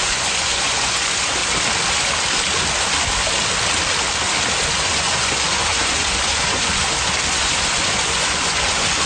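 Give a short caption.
Steady rushing of running water, an even hiss with no breaks.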